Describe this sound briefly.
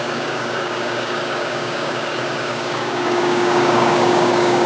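1970s Whirlpool 6,000 BTU window air conditioner running, its fan on medium: a steady loud hum with air rushing from the grille.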